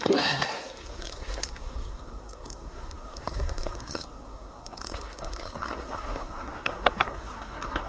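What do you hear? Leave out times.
River water sloshing and gurgling over a steady low rumble.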